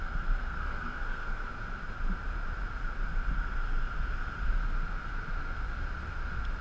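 Wind buffeting the microphone of a body-mounted action camera high on a building face: a low, uneven rumble over a steady faint high-pitched tone.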